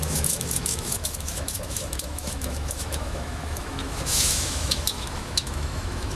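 Quick scraping clicks of a knife shaving strips off a block of dough into a pot of boiling water for Shanxi knife-cut noodles, coming thickly at first and then thinning out, over a low steady rumble; a short hiss about four and a half seconds in.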